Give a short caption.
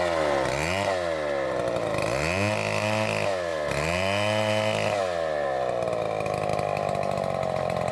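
Two-stroke STIHL chainsaw running loudly, held at steady high speed in stretches and revved up and down again and again.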